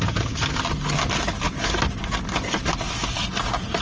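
Crackling, scraping handling noise from a cardboard bakery box and a crunchy cinnamon roll being pulled apart by hand, with a sharp click about two seconds in.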